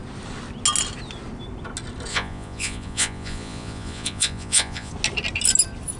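Steel brake-pad spring clips being pried off a front brake caliper bracket with a screwdriver, giving a string of irregular sharp metallic clicks and clinks.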